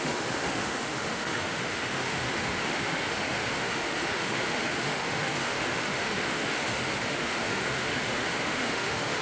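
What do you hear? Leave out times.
Steady rushing of a stream or river, a continuous even noise.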